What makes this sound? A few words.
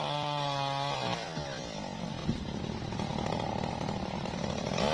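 chainsaw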